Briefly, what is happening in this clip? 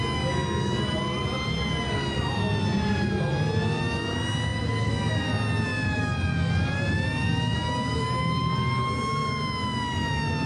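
A wailing siren.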